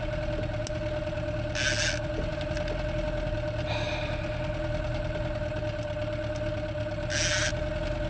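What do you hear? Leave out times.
Small Mariner outboard motor idling with a steady hum.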